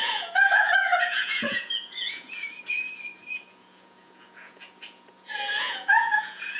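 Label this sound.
laughter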